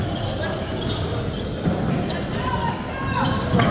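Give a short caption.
A basketball being dribbled on the gym floor during live play, bouncing repeatedly, mixed with players' and spectators' shouts in a large indoor gym.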